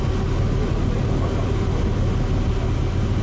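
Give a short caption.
Steady low drone and rushing noise of a large car ferry under way at sea, heard from its open deck.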